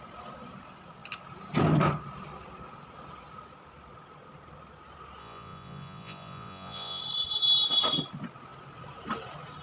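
Handling noise of a small phone circuit board on a workbench: a loud knock about two seconds in and a few light clicks. A high wavering squeal rises and fades around seven to eight seconds in, over a faint steady hum.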